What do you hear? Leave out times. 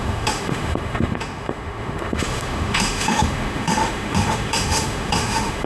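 Metal spoon clinking and scraping against a bowl as food is stirred and scooped, a string of light, irregular taps.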